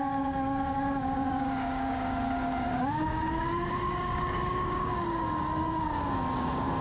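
FPV quadcopter's brushless motors and propellers whining over rushing air. The pitch steps up about halfway through as the throttle rises, then eases back down near the end.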